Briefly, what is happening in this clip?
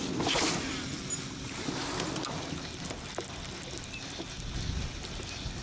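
A steady wash of wind and water around a kayak on open, rippled water.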